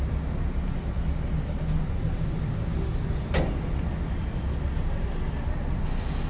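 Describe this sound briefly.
Busy city street traffic: a steady low rumble of engines.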